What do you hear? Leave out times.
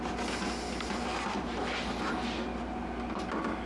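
Kitchen handling noises: clicks, knocks and rustles as slices of bread with ham and cheese are set onto a toaster oven's metal broiler pan.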